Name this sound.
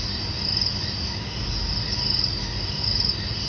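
cricket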